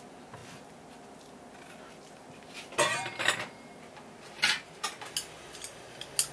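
A wooden-paddle sharkskin wasabi grater knocking and scraping on a wooden cutting board as it is handled and set down. There is a quick cluster of clatter about two and a half seconds in, another knock about four and a half seconds in, then a few single sharp taps.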